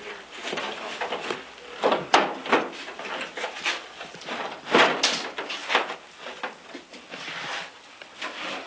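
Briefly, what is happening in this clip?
Irregular knocks, bumps and clatters of objects being handled and moved, a dozen or so sharp hits spread unevenly with shuffling between them.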